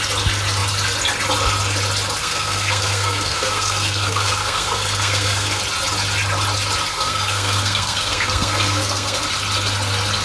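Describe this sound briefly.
Steady running and bubbling of aquarium water circulation from the tank's pump and filter.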